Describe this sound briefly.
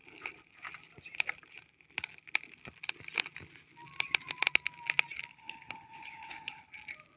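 Firewood crackling and snapping in an open-fire stove, with irregular sharp pops throughout.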